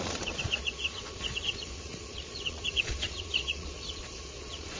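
Young chicks, about two and a half weeks old, peeping: many short, high chirps in quick succession that thin out toward the end.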